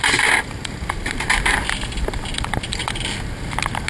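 Handling noise: scattered light clicks and knocks, with a short rustling rush just after the start.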